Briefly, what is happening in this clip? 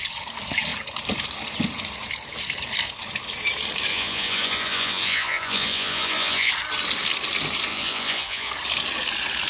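Tap water running and splashing into a plastic bucket of muddy toy vehicles as they are rinsed by hand.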